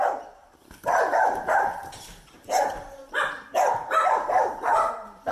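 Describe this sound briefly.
A dog barking repeatedly in short bursts.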